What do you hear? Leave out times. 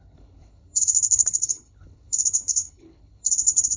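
Kemade kepala merah (red-headed kemade) calling.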